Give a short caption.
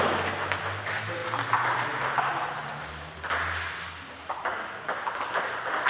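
Table tennis ball clicking back and forth between the table and the rubber-covered bats during rallies, with more ball clicks from neighbouring tables, echoing in a large sports hall.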